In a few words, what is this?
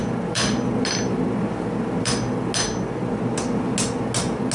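hammer on anvil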